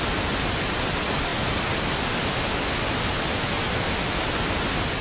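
Television static: a steady hiss of white noise that begins to fade out near the end.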